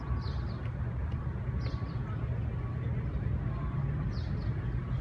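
Urban outdoor ambience: a steady low rumble of distant traffic, with three short high bird chirps a second or two apart.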